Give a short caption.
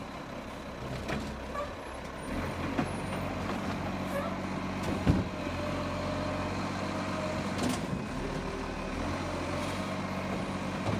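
Rubbish truck's diesel engine running steadily close by.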